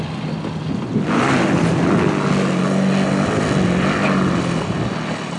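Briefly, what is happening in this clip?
Propeller engine of a radio-controlled scale Bo 209 Monsun tow plane running, its pitch wavering up and down as the model comes in over the grass field.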